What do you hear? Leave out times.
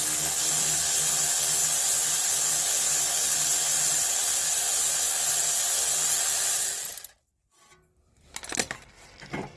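Cordless impact wrench running on the hex-head front brake caliper bolts, backing them out.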